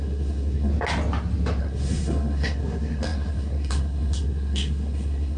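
Chopsticks clicking and tapping against bowls and a takeout tray of tteokbokki during a meal, a dozen or so scattered light clicks over a steady low hum.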